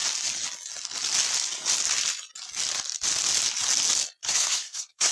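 Plastic packaging crinkling and rustling as it is handled, on and off with several short pauses.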